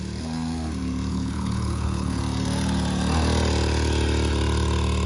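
Small kids' dirt bike engine running at a steady idle. About three seconds in, the engine note dips briefly, then picks up again and holds steady.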